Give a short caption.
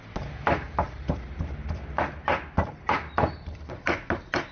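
Cleaver chopping meat into mince on a wooden board. A few scattered strokes come first.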